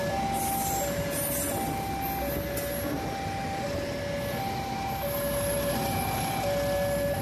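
Long-distance passenger train rolling past, a steady rumble of wheels on rail. Over it a two-tone level-crossing warning alarm sounds, alternating a low and a high note, each about two-thirds of a second long.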